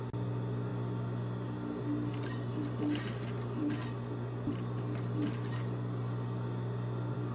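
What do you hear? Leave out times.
Industrial straight-stitch sewing machine hemming a curtain: a steady motor hum with short, repeated runs of stitching as the folded hem is fed through.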